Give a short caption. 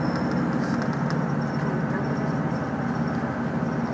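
Diesel route bus running, heard from inside the cabin: steady engine and road noise whose engine note rises and falls, with light rattles and clicks from the bus's fittings.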